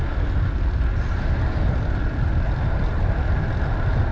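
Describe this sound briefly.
Wind rushing over the microphone and street traffic noise while riding a bicycle in city traffic.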